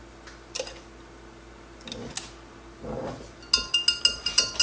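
Wire whisk stirring batter in a glass measuring jug, with a few soft taps, then a quick run of ringing clinks of metal on glass near the end as the whisk beats against the jug's sides.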